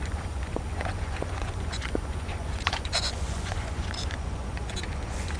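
Steady low wind rumble on the microphone, with scattered soft clicks and rustles of handling; the most prominent come about halfway through.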